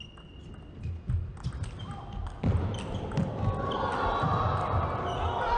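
A fast table tennis doubles rally: the plastic ball clicks off the bats and the table in quick succession, with one sharper, louder hit a little over two and a half seconds in. Crowd noise in the hall rises over the last two seconds as the point ends.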